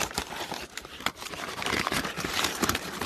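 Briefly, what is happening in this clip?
Wrapping being crinkled and pulled off an object by hand: a dense, irregular run of rustles and crackles.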